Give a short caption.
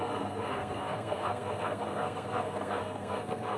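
Small electric kitchen appliance running steadily, a motor hum with a fine, even rattle.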